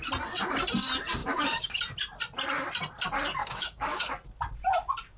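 Flock of helmeted guinea fowl calling: many short, rapid calls overlapping one another, several a second.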